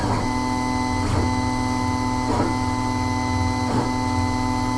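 Wanhao Duplicator i3 Plus 3D printer running its first print layer: a steady hum and whine from its motors and fans, with a faint tick about every second and a half.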